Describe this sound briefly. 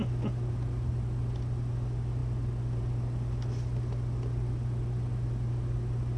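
Steady low mechanical hum.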